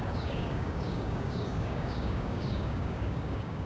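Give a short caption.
Outdoor night ambience.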